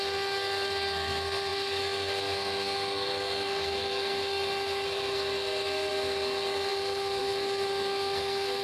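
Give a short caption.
A JINKA CNC router's spindle whines steadily as its small end mill cuts through 3 mm Dibond aluminium composite panel.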